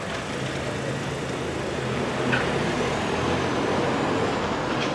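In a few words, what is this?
road traffic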